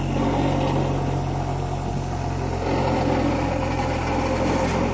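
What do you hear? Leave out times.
Excavator-mounted vibratory pile driver running and shaking a long steel pile down into the ground, over the excavator's diesel engine.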